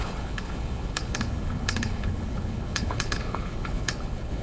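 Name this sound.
caulking gun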